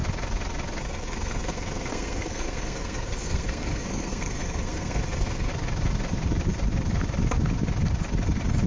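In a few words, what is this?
tennis racket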